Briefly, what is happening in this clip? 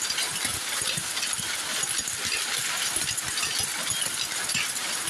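Power looms weaving: a dense, steady clatter of rapid knocks and clicks from several looms running at once.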